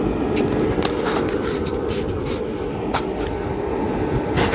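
Blower fan of an airblown Halloween inflatable running steadily, with scattered light clicks and a louder rustle near the end.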